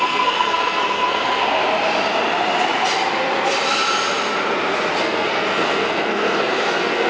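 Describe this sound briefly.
R143 subway train pulling out of a station: the traction motors' whine holds one pitch.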